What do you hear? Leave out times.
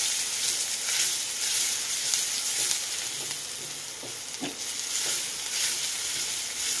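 Chopped onion frying in hot oil in a stainless steel kadhai, sizzling steadily while being stirred with a silicone spoon, with short scraping stir strokes against the pan.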